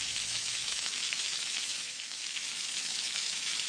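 Oil sizzling steadily on a hot stone slab under a brick-shaped block of food being grilled, with faint small crackles.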